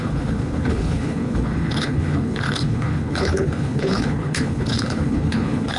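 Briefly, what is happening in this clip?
Scissors snipping through heavy grain-sack canvas, trimming the excess fabric off a sewn seam: a string of short, irregular cuts.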